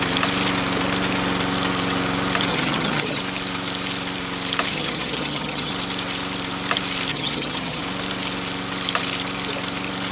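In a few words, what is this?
water pump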